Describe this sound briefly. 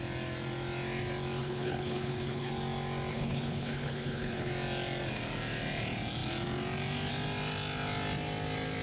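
Holden VK Commodore's V8 engine held at high revs through a burnout, its tyres spinning on the bitumen. The revs dip and climb back up several times.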